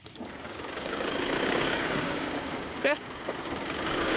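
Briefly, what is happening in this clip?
A box lorry's engine running at close range.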